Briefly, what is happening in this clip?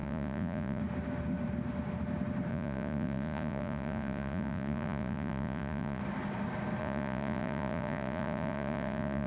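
Cabin noise of an E6-series Shinkansen car running at speed: a steady low rumble with a faint whine that rises slightly in pitch.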